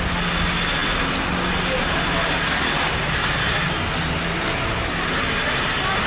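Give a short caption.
Car driving slowly along a wet city street: steady engine hum and tyre hiss on the wet road, with faint voices from the street.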